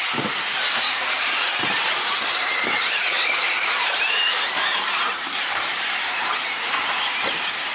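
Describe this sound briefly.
Several 1/10-scale 2WD electric RC off-road buggies racing on a dirt track: high motor whine rising and falling as they accelerate and brake, with tyre and gravel noise. A few dull knocks are heard along the way.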